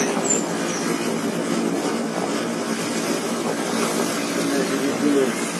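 Indistinct voices over steady outdoor background noise.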